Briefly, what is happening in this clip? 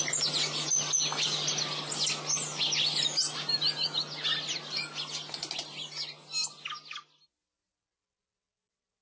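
Many birds chirping densely and continuously, with a faint steady low hum underneath.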